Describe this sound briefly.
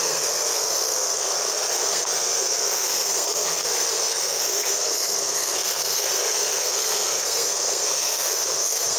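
Steady high-pitched chorus of insects over the rush of a flowing river.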